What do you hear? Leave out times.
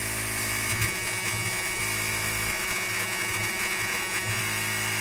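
Ryobi USB Lithium compact high-pressure inflator running: a small battery-powered air compressor that starts suddenly and runs steadily with a high whine over a low hum.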